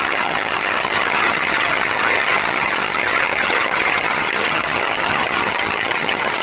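Large stadium crowd applauding, a dense patter of many hands clapping that thins out toward the end.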